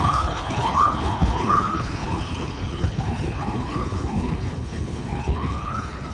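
Emergency siren wailing in quick rising sweeps, about two a second, then one slower, longer sweep near the end, over a steady low background rumble.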